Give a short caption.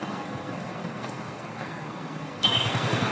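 Motorcycle riding through city traffic, its engine running under wind and road noise.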